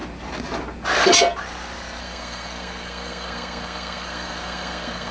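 A single sharp knock about a second in, over a steady low hum.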